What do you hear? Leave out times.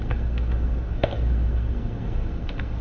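Typing on a computer keyboard: scattered key taps.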